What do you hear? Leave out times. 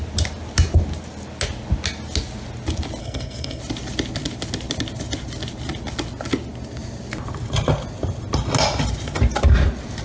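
Irregular clicks, knocks and clatter of hand tools and engine parts on a workbench: a socket ratchet clicking on bolts and metal and plastic parts of a small two-stroke engine being handled and fitted during reassembly. The knocks come in clusters.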